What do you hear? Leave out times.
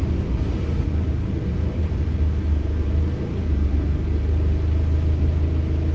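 Bus engine and drivetrain heard from inside the passenger saloon while the bus is under way.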